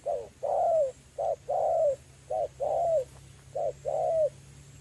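Spotted dove cooing: four two-part coos in a row, each a short note followed by a longer one that falls away at the end.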